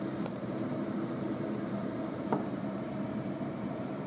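Steady mechanical hum, with a faint clink about half a second in and a sharper one about two and a half seconds in, as a metal ladle knocks against a glass jar.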